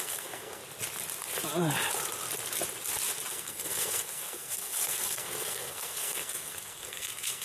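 Branches and leaves rustling and crackling in quick, irregular brushes as climbers with packs push through dense brush. A short voice sounds about one and a half seconds in.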